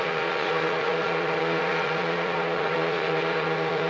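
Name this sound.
ship horn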